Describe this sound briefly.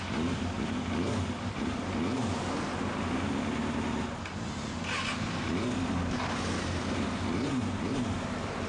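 Two 250 cc inline-four sport bikes, a Kawasaki ZXR250 and a Honda CBR250RR on Daishin DIC aftermarket mufflers, idle with short throttle blips.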